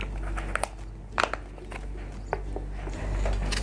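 Plastic spouted drink pouches being handled: a few sharp clicks and light crinkles as one pouch is set down and another is picked up.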